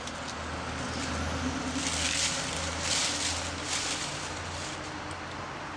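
John Deere E110 riding mower's engine idling with a steady low hum, while dry branches and leaves crackle and rustle as they are loaded into its dump cart, loudest from about two to four seconds in.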